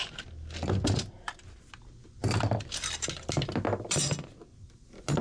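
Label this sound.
impact driver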